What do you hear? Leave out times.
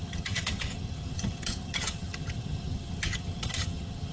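Typing on a computer keyboard: about a dozen short, sharp keystroke clicks at an irregular pace, over a faint steady hum.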